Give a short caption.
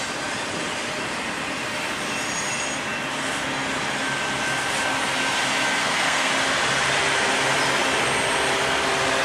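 Intermodal freight train of highway trailers on flatcars rolling past: the steady rumble and clatter of steel wheels on the rails.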